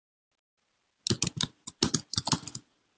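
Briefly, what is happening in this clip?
Typing on a computer keyboard.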